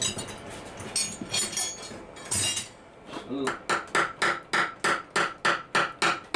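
Hammer blows on the stuck closing plate of a Kohler KT17 twin engine to break it loose: a few scattered metallic clanks, then a quick run of about a dozen ringing strikes, roughly four a second.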